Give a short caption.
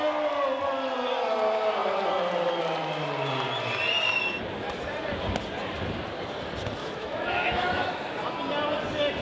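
Live ringside sound of a boxing bout in a large, echoing hall: voices shouting and calling out, with repeated sharp thumps from the ring.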